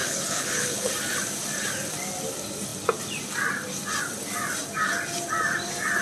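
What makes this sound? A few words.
crow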